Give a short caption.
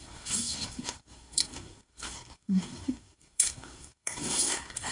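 Close-up mukbang eating sounds: chewing a soft chicken wonton dumpling.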